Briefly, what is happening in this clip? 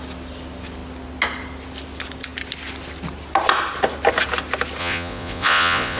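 Hand tool with an M5 hex bit undoing the bolts of the upper timing-belt cover: sharp metal clicks, some in quick runs, and scattered knocks and clinks, over a steady low hum.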